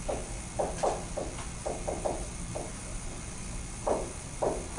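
Stylus strokes on a tablet as words are handwritten: a dozen or so short, irregular scratches, grouped early on and again about four seconds in, over a steady low hum.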